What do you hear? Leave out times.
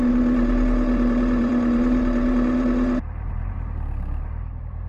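Deutz-Fahr tractor diesel engines running in a string of short clips that cut into one another sharply. First an Agroxtra 4.17.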